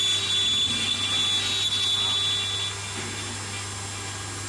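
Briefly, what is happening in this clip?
Five-axis CNC router's spindle whining as it carves a wooden board, over a steady low machine hum.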